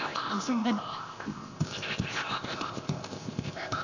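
Football players shouting and calling to each other on the pitch, including "Don't stop! Go!", with a few sharp thuds of a football being kicked, the clearest about two seconds in and just before the end.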